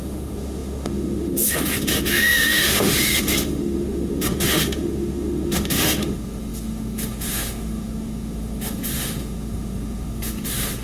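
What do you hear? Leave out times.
Small robot car's electric gear motors running with a steady hum whose pitch shifts a couple of times, with scattered sharp clicks and knocks and two short hisses.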